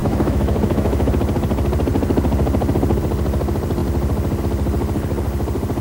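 Helicopter in flight: engine and rotor running steadily with a rapid, even beat.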